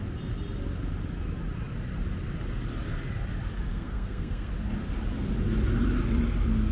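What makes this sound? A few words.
traffic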